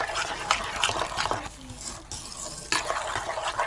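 Metal spoon stirring flour into yeasted water in an enamel bowl: wet scraping strokes with sharp clinks of the spoon against the bowl, briefly quieter a little past the middle.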